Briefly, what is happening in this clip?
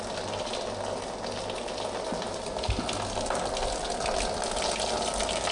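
Water spraying from a valve fitting on milking parlour pipework and splashing onto the floor.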